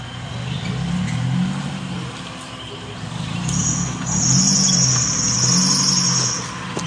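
Off-road 4x4's engine running with revs rising and falling every second or two. About three and a half seconds in, a loud steady high-pitched buzz joins it, briefly breaking off near the end.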